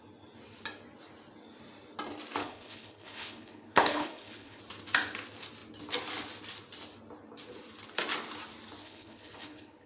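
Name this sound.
spatula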